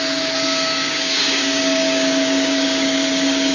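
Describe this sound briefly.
Vacuum cleaner running steadily, pulling dust through the hose from a CNC router's brush shroud while the spindle mills wood, a constant hum with a held whine.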